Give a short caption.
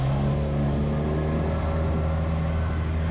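Side-by-side UTV engine running steadily under throttle.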